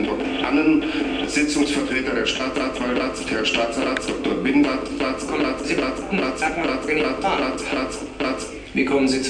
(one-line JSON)
{"title": "berlin, friedelstraße: das büro - the city, the country & me: television interference", "date": "2015-02-13 21:02:00", "description": "television interference while watching tv. the next day the newspaper reported that the central clock system of the public television station was broken. for more than 30 minutes the problem could not be solved.\nthe city, the country & me: february 13, 2015", "latitude": "52.49", "longitude": "13.43", "altitude": "43", "timezone": "Europe/Berlin"}